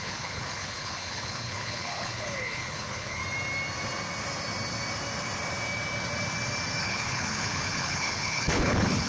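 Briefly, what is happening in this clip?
Jet truck's jet engine running with a steady high whine that slowly rises in pitch.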